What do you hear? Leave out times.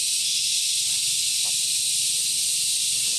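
Steady high-pitched insect chorus over a wild boar sow and her newborn striped piglets rooting in dry leaves and soil, giving scattered small clicks and rustles.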